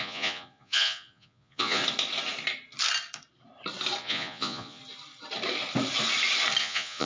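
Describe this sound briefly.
Metal ladle scraping a wok and cooked cockles clattering shell on shell into a ceramic bowl, in irregular bursts of clinks and scrapes.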